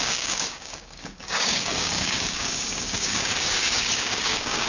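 Clear plastic protective film being peeled off a PC tower case, crinkling and crackling; a short lull about a second in, then steady crinkling with many small crackles.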